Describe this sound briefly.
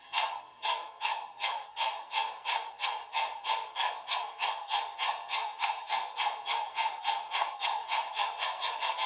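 Sound decoder of a Trix Union Pacific Challenger model steam locomotive playing steam exhaust chuffs through its small speaker as the throttle is opened.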